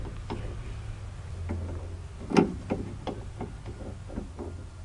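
Light, irregular clicks and taps of a loose rear suspension vertical link being handled against the installed link and hub, with one louder knock about two and a half seconds in, over a steady low hum.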